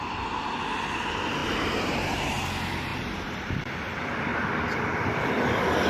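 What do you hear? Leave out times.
A train approaching on the line.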